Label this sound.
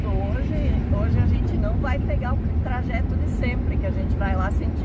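truck engine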